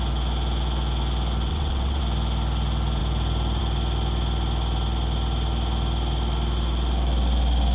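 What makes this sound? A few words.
washing machine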